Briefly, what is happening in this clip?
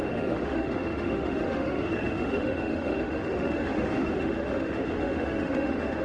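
Class 20 diesel locomotive's English Electric eight-cylinder engine idling steadily while standing, with a steady high-pitched whistle over the engine note.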